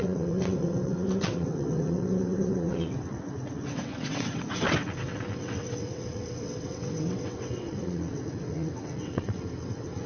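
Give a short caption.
Crickets and other night insects chirping steadily in a high, even trill.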